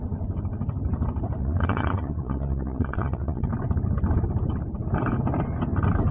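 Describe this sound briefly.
Alpine coaster sled running down its steel rail, its wheels rumbling and rattling.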